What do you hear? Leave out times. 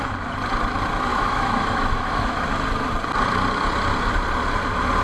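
Go-kart engine running at speed on a lap of an indoor track, recorded onboard: a loud, steady engine drone whose note shifts a little as the kart moves along.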